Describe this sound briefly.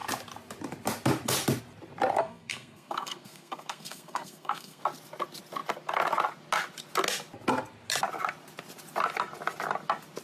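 A run of clicks, clinks and clatters of plastic and acrylic containers being handled, filled and set down on a counter.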